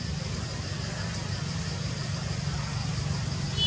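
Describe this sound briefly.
Outdoor background ambience: a steady low rumble, like distant traffic, under a constant high-pitched whine.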